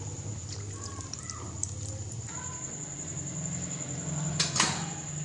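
A low steady hum with a faint high whine, broken about four and a half seconds in by a brief whoosh and then a sharp click.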